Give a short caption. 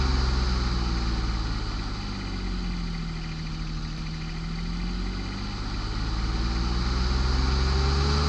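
An engine running steadily.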